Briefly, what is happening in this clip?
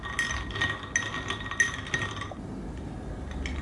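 Ice cubes clinking against a glass as iced cafe mocha is stirred with a straw.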